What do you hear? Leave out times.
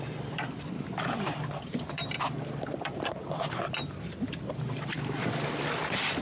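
Steady low hum of the boat's motor running, with scattered clicks and knocks from tackle and gear being handled in the cockpit.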